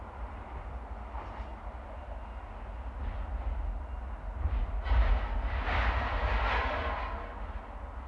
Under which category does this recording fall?
Soundscapes > Urban